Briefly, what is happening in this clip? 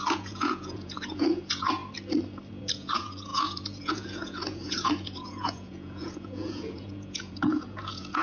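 Hard clear ice being bitten and chewed.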